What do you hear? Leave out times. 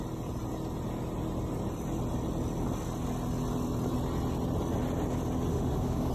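ATV engine running steadily while riding along a snow-packed road, growing gradually louder as the ride goes on.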